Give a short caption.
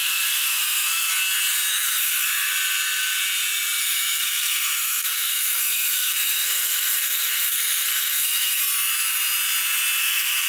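Marble polishing machine's rotating head grinding across white Ziarat marble slabs.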